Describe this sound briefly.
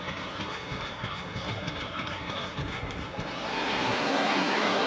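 Vehicle driving on a gravel road, heard from inside the cab: a rumble with the crackle of gravel under the tyres.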